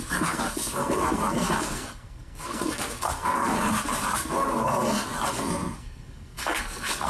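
Small dog growling in play, in three long stretches broken by short pauses about two and six seconds in.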